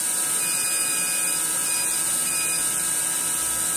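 Window-cleaning robot's suction fan running steadily with an even, high hiss, holding the Alfawise S60 Pro to the glass.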